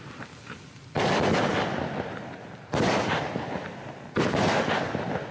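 A 16-shot, 20 mm fireworks battery (cake) firing shots in turn, about one every one and a half seconds. Each is a sudden loud bang that trails off over a second or so.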